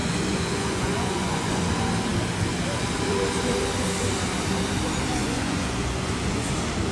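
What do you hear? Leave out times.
Bellagio fountain jets spraying high and splashing down into the lake, a loud, steady rush of water, with crowd voices mixed in.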